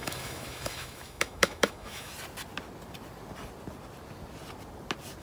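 A few sharp, light taps of a wooden stirring stick knocking against a plastic mixing bowl of bread dough, with a quick run of three about a second in and single taps before and near the end.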